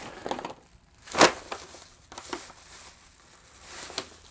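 Bubble wrap and plastic packaging rustling and crinkling in scattered bursts as a wrapped item is handled, with one louder, sharper crinkle about one and a half seconds in.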